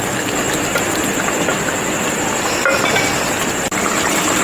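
A metal spoon clinks against an aluminium cooking pot as a chicken and potato curry with yogurt is stirred, with a couple of sharp clinks, the loudest about two and a half seconds in. Under it runs the steady hiss of the curry simmering.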